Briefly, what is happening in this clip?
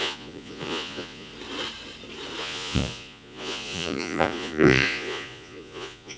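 A person crunching and chewing Pringles crisps close to the microphone: a run of irregular, crackly bites and chews.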